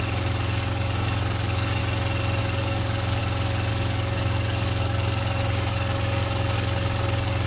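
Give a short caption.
An engine running steadily at idle: a constant low drone with a faint steady whine above it, unchanging throughout.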